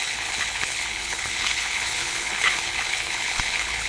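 Amora (hog plum) flowers sizzling steadily in hot oil in an iron wok, freshly added and frying. A few sharp ticks come through the sizzle, the loudest near the end.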